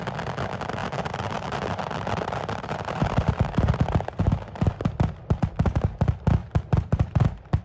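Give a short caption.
Sicilian ground fireworks battery (batteria alla lucchese) going off.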